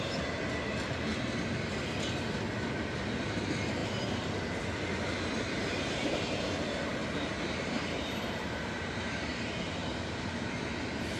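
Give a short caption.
Norfolk Southern intermodal train's double-stack container well cars rolling past close by: a loud, steady rumble of steel wheels on the rail.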